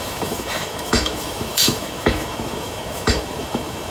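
Curling iron being handled while hair is wound on it: a handful of sharp, irregularly spaced clicks, likely its spring clamp and handle, the loudest a little under two seconds in.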